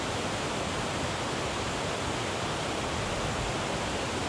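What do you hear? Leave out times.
Water pouring over a spillway and the river running below it: a steady, even rush with no let-up.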